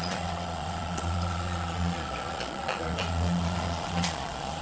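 Metal tool knocking a few times on the engine during oil-change work, sharp strikes about three seconds in and again a second later, over a steady low mechanical hum.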